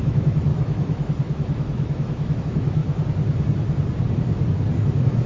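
A steady low rumble with a fluttering, wavering texture and no distinct clicks or taps.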